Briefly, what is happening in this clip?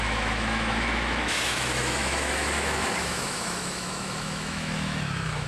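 Road traffic passing close by: a heavy diesel truck's engine goes past loud.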